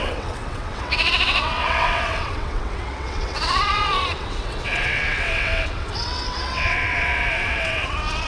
Riehl, Köln, Deutschland - flock of sheep
Köln, Riehl, Riehler Aue, meadow along river Rhein, a flock of sheep
(Sony PCM D50, Primo EM172)
Köln, Germany, 26 April